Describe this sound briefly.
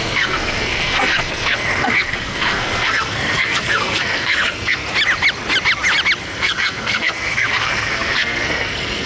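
Great crested grebe chicks calling on the nest: many short, high-pitched peeps, irregular and overlapping, over a thin steady whistling, as the chicks beg to be fed.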